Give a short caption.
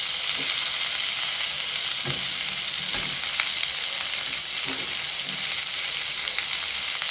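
Onion, loche squash and artichoke sizzling in oil in a frying pan.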